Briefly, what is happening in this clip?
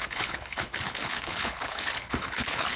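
Waxed butcher paper crinkling and rustling in dense, rapid crackles as sheets are folded and tucked tightly around a roast.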